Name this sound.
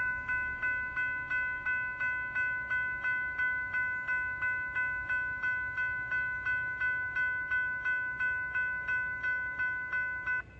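crossing bell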